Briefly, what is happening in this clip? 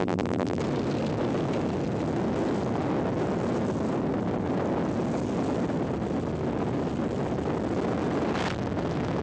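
Motor scooter riding along a road: a steady rush of wind buffeting the microphone over the scooter's running engine.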